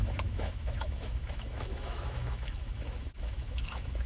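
A person eating from a spoon and chewing: soft close mouth sounds and scattered small clicks, over a steady low hum.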